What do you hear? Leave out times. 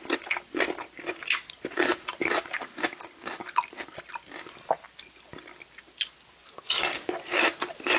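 Close-miked eating of sauced chicken wings and celery with dip: wet chewing, biting and crunching.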